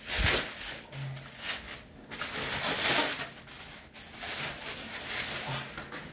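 Plastic packaging rustling and crinkling in uneven bursts as a lightsaber is unwrapped by hand.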